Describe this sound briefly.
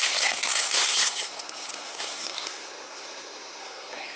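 Night insects chirring steadily.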